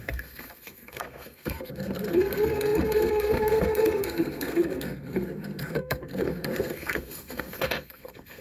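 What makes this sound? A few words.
sewing machine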